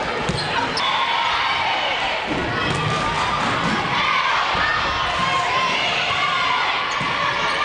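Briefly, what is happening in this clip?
Indoor volleyball play in an echoing gymnasium: voices of players and onlookers run throughout, over repeated thuds of the ball being hit and bouncing on the court.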